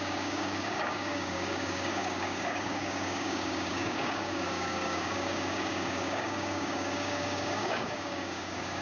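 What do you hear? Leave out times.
Komatsu PC200 hydraulic excavator's diesel engine running steadily under working load.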